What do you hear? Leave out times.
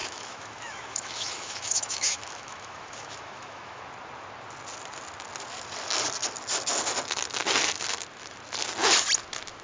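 Clear plastic stretch wrap being pulled off its roll and wound around wooden posts: repeated crinkling and crackling of the film, with squeaky stretching sounds. The crackles come in clusters.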